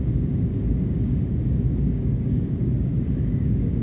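Steady low roar of a passenger jet airliner in flight, heard from inside the cabin: engine and airflow noise.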